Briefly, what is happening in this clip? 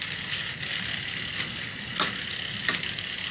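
Model railroad freight cars rolling along the track.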